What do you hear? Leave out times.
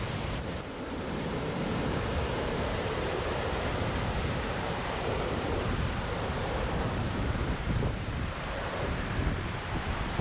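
Waterfall and rapids on the Kanda River running high with snowmelt: a loud, steady rush of white water.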